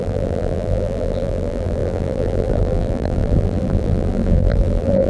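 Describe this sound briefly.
Steady low outdoor rumble picked up by a body-worn camera's microphone.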